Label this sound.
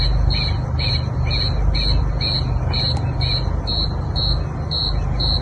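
cricket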